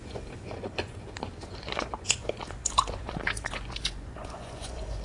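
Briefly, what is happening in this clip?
Close-miked mouth sounds of eating strawberry soft-serve ice cream from a cup: chewing with many sharp wet clicks and smacks.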